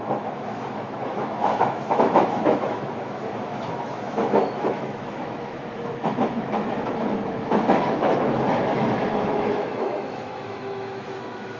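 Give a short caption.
JR Kyushu 305 series electric train running, heard from inside motor car MoHa 304-103: wheels rolling and clacking over rail joints.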